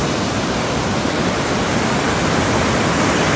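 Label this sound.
ocean surf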